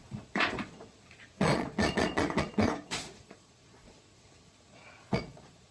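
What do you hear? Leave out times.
Hard objects clinking and knocking as they are handled.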